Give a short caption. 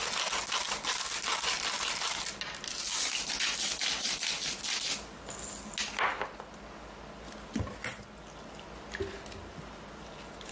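Metal utensil stirring pancake batter in a glass mixing bowl: runs of rapid clinking and scraping against the glass, with scattered single clinks between.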